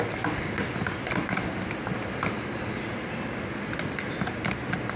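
Spoon stirring yogurt raita in a plastic container, clicking and tapping against its sides: a quick run of clicks in the first second and a half, then scattered taps.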